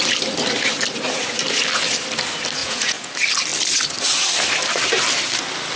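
Wet squishing and irregular clicks and splats of spices, flour and ginger-garlic paste being mixed by hand in a bowl for pakoda batter.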